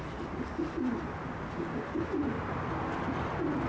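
A pigeon cooing repeatedly in low, wavering phrases. Right at the start there are two sharp knocks as a plastic ruler is set down on cardboard.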